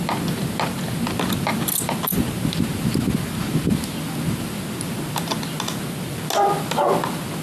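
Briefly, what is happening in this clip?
Small irregular clicks and ticks of a small Phillips screwdriver and metal screws being worked out of the battery bay of a 2007 white MacBook.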